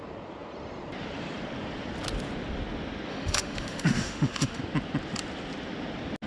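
Steady wind and water noise on a fishing kayak, with a few sharp clicks and knocks from handling on board and a quick run of short low thumps about three and a half seconds in.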